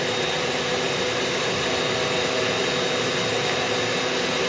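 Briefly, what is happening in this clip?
Steady mechanical hum of running machinery, with a few constant droning tones and no rhythm.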